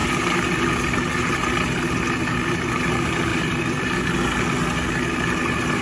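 Countertop food processor motor running steadily, blending peanut sauce, with an even hum throughout.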